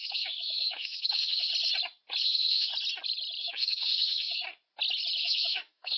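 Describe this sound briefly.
Black storks calling on the nest.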